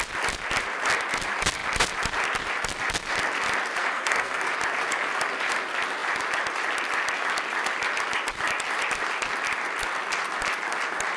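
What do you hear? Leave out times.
Sustained applause from a large crowd: many people clapping at once, loud and steady.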